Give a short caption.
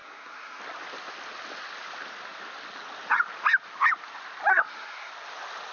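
An animal giving short, loud, barking or honking calls in groups of two to four.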